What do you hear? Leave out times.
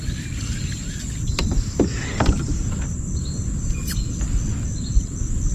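Sounds of fishing from a kayak: a steady low rumble with scattered sharp clicks and knocks from the hull and tackle, over a steady high thin whine.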